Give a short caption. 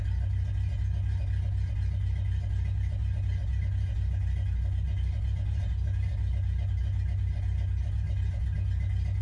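1964 Pontiac GTO's 389 V8 idling steadily while it warms up after a cold start, its sound deep and even, with no revs.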